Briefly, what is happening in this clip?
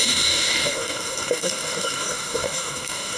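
A scuba diver breathing through a regulator underwater: about five slow breaths, each a high hiss of inhaling followed or overlapped by the bubbling of the exhaled air.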